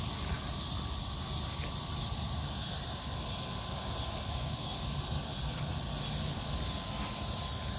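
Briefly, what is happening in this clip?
Steady outdoor ambience: an insect chorus with a faint steady whine, over a low rumble.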